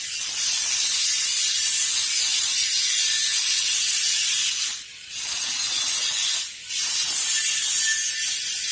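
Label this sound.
angle grinder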